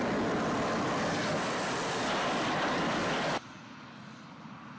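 Heavy military engineering vehicle driving close past, its engine running very loud. A little past halfway the sound drops suddenly to a much quieter, distant engine noise.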